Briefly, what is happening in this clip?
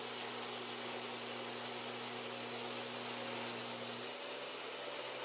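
Wood-Mizer portable band sawmill cutting a log: the mill's engine runs steadily under load beneath the loud hiss of the band blade in the wood.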